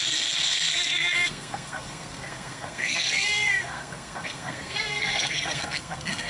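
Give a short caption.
A female cat being mounted during mating, yowling.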